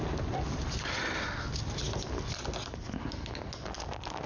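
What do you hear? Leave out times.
Screwdrivers clicking and scraping against the metal fittings of a motorcycle fuel pump as they are worked for leverage.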